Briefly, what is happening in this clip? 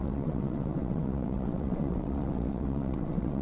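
Steady low rumble of a passing coastal container ship's diesel engine heard across calm water, with a fast regular pulsing beat underneath.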